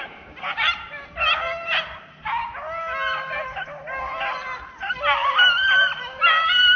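A pack of beagles baying as they run a rabbit: several dogs' overlapping, drawn-out bawls and shorter chop barks, loudest and longest near the end.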